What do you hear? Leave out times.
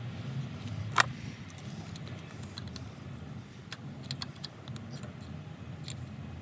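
Small metallic clicks and taps of hands and an open-end wrench on a brass engine temperature sensor as it is threaded in and tightened.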